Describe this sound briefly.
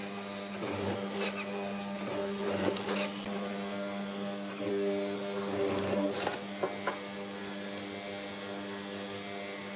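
Benchtop hollow-chisel mortiser running steadily, its square chisel and auger plunged into wood again and again to cut a mortise. Several times the cutting gets louder and rougher as the bit bites into the wood.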